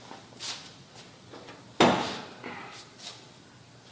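Footsteps, then about two seconds in a single sharp knock with a short ring, as a stainless steel muffler is picked up and handled.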